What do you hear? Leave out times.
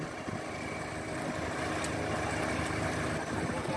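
A large diesel engine running steadily with a constant pitch.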